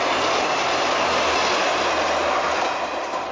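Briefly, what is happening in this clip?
Kanto Railway KiHa 2100-series two-car diesel railcar approaching and passing close by.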